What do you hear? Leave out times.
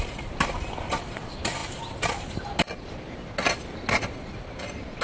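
Garden hoe chopping and scraping into soil between plant rows.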